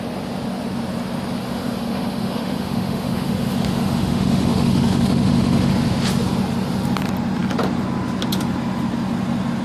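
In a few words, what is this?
truck engine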